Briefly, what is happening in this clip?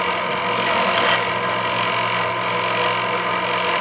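A series of sharp, irregular taps over a faint low hum.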